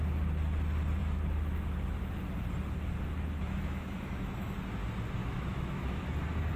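Diesel railcar running along the track and moving away, its engine and wheels making a steady low rumble that eases a little about halfway through.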